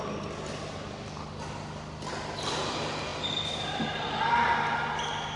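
Badminton rally: rackets strike the shuttlecock with several sharp hits, one with an overhead swing about four seconds in. Shoes squeak briefly on the court surface, and the sound echoes in a large hall.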